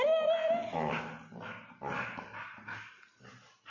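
A dog vocalizing while tugging a toy in play: a drawn-out whining sound over about the first second, then shorter, broken sounds that fade away.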